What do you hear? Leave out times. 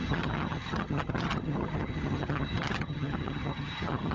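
Jet airliner noise across an airport apron: a steady high whine over a continuous low rumble, with wind buffeting the microphone.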